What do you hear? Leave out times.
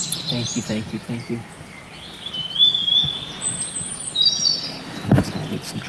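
Wild birds chirping in short, high phrases a few times over faint forest ambience.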